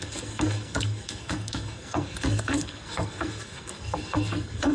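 Steel spoon clicking and scraping against a nonstick pan while stirring melted jaggery, in irregular sharp ticks a few times a second.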